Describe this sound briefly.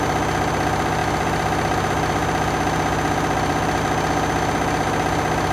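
Candy Grand'O Vita front-loading washing machine running its drain-and-spin programme: a steady motor hum and whine holding several tones at one unchanging pitch.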